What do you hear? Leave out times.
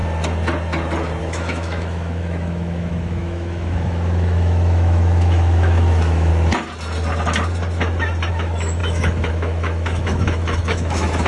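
Hitachi Zaxis 50 mini excavator's diesel engine running steadily while its steel crawler tracks travel, with a stream of metallic clanks and clicks from the track links.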